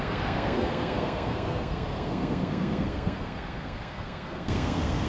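Ocean surf breaking, with strong wind buffeting the microphone; the noise steps up suddenly a little before the end.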